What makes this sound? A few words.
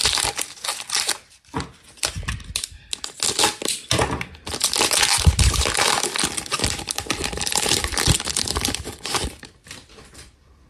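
card pack wrapper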